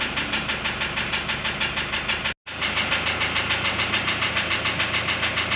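Toyota Hilux diesel engine idling with a steady, even knock, about seven beats a second. It is the injector knock that a scan of injector feedback traces to a damaged number 1 injector. The sound drops out for an instant about two and a half seconds in.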